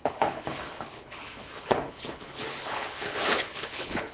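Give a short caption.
Unboxing noises: cardboard and a plastic protective sheet rustling and crinkling, with light metallic clanks and scrapes as a thin laser-cut sheet-metal sign shifts against the box, in an irregular run of handling sounds.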